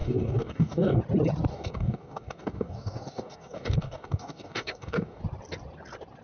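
Dry grass and pine needles rustling and crunching under hands and feet as the ground is worked and walked on, with a few sharp knocks about four and five seconds in. A small bird gives three short high chirps about three seconds in.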